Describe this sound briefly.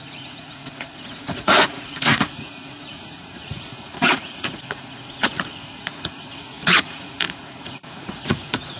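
Corrugated plastic (Coroplast) kayak hull being folded and handled: irregular sharp cracks and pops of the plastic sheets flexing and snapping into shape, a dozen or so spread out. A faint steady background lies under them.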